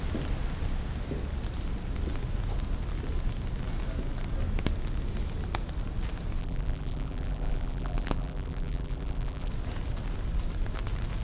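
Rain pattering on wet surfaces, with scattered sharp ticks of single drops over a steady low rumble.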